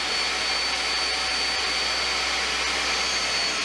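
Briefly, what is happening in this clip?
Table saw motor spinning a diamond cup wheel, a steady high whine.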